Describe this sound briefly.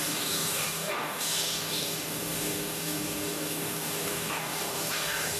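A 5-axis CNC router's spindle whines steadily while its cutter mills a curved wooden stair-handrail blank, with the continuous rasp of the bit cutting wood. The pitch of the whine shifts a few times as the cut goes on.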